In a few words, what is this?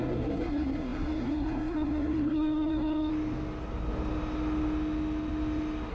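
chainsaw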